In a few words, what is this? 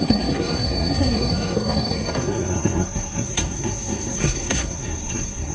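steam locomotive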